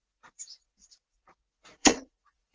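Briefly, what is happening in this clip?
Steel-tip darts striking a bristle dartboard.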